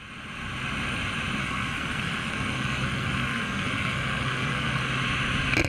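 Light high-wing plane's propeller engine running hard on its takeoff roll along a dirt strip, heard from a wing-strut camera with rushing wind over the microphone. The noise builds during the first second, then holds steady.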